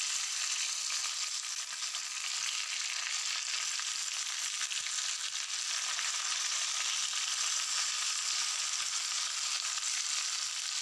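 Stuffed brinjals shallow-frying in hot oil in a kadhai: a steady sizzle.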